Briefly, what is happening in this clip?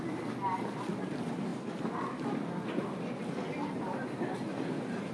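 Commuter train running alongside a station platform, a steady rumble, under the murmur and footsteps of a crowd of passengers walking off the platform.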